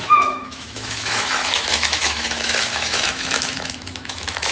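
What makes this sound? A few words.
balloon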